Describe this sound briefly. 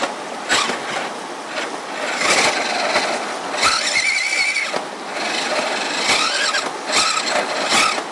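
Converted Radio Shack Off Roader RC crawler's electric motor and gears whining in short bursts, rising and falling in pitch as the throttle is worked. Sharp clicks and knocks come from the tyres and plastic body against rocks, over a steady rush of stream water.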